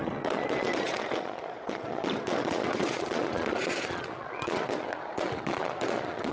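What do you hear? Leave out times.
Fireworks going off without pause: dense bangs and crackles, with several rising whistles, over a crowd's voices.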